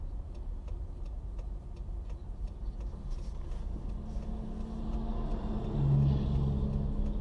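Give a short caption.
Steady road and engine rumble heard from inside a moving car.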